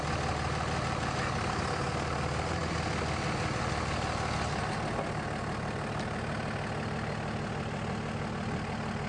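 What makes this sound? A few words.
diesel engine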